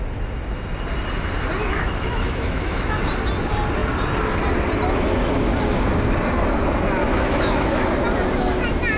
Yumen St., Taipei City - Holiday
Holiday, Walking towards the north direction, A lot of people in the street, Sunny mild weather, Aircraft flying through
Binaural recordings, ( Proposal to turn up the volume )
Zoom H4n+ Soundman OKM II
Taipei City, Taiwan